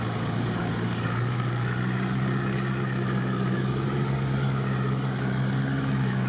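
Off-road 4x4's engine running steadily under load as it drives through muddy floodwater, with water swishing around the wheels; the engine note firms up about one and a half seconds in.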